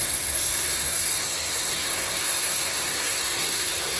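Modified pulling tractor running at full throttle as it drags the weight-transfer sled down the track: a loud, steady engine noise with a steady high whine on top.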